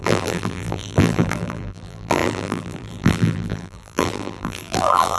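Tennis balls struck with racquets and bouncing on the court, sharp pops about once a second that echo around a large indoor tennis hall.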